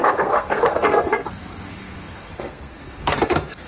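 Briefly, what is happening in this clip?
Cookware being handled.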